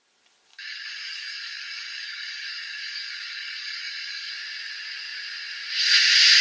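DCC sound decoder of a Graham Farish N gauge Castle class steam locomotive switched on, playing steady standing-engine steam hiss through the model's small onboard speaker. The hiss starts about half a second in and grows much louder about five and a half seconds in.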